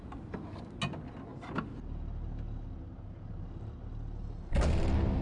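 Clicks and knocks of a truck cab door handle and a person climbing up to a military truck's cab. About four and a half seconds in, a sudden loud hit gives way to a steady low drone.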